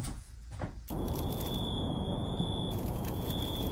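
Outdoor night ambience starting abruptly about a second in: a steady low background rumble with a thin, high steady whine held over it that drops out briefly near the end. A couple of faint clicks come before it.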